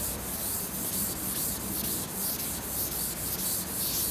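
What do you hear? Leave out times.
Board duster being rubbed back and forth across a chalkboard, erasing it.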